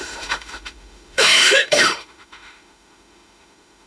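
A woman coughs twice in quick succession about a second in, a longer cough followed by a short one.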